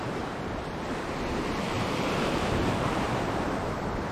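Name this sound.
waves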